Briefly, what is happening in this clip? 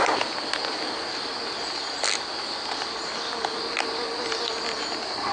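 Insects trilling steadily on one high pitch, with scattered sharp clicks and taps.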